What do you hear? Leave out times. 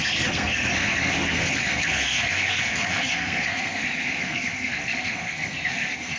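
A large flock of broiler chickens calling all at once in a dense, constant chatter of short cheeps and clucks.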